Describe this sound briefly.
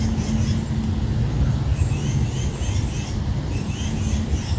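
Songbirds singing: two runs of short, quickly repeated high notes over a steady low background rumble.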